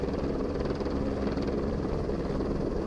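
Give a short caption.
AS350 single-turbine helicopter hovering close overhead with a load on its long sling line: steady rotor beat over the turbine's running.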